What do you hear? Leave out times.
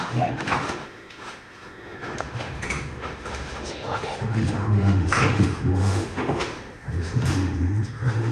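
Low, indistinct talking.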